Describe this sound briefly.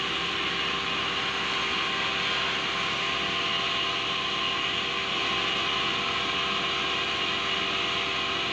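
Sawmill band saw running steadily as it splits a large rubber-wood log lengthwise: a continuous hiss and whine over a steady machine hum.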